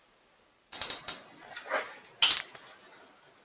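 Computer keyboard keystrokes: a few sharp key taps in three short groups, starting about half a second in, as a new number is typed into a settings field.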